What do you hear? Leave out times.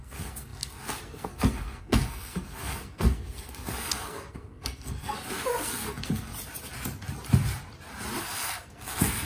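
Styrofoam packing blocks rubbing and squeaking against a cardboard box as a boxed laser printer is unpacked by hand.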